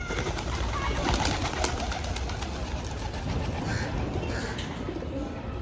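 Domestic pigeons cooing.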